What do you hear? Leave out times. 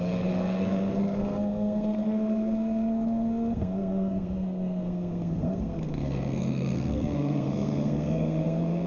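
Sport motorcycle with an aftermarket racing exhaust, heard from on board while riding, with wind rush throughout.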